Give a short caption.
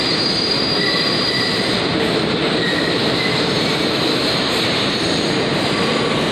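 New York City subway train running past the station platform: a steady rumble and rattle of steel wheels on the rails.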